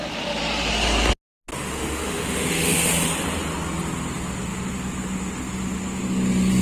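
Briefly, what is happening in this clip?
Motor vehicles passing on the road, tyre and engine noise swelling and fading.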